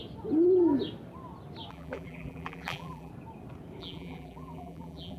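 Pigeons cooing overhead: two loud, low coos in the first second, then softer calls, with high chirps repeating every half second or so. A single sharp click about three seconds in.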